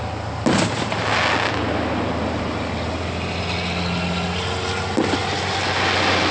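Aerial firework shells bursting: two sharp booms about four and a half seconds apart, each trailing off into a noisy tail, over a steady low background hum.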